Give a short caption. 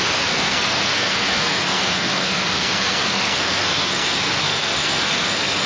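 Loud, steady static-like hiss covering everything.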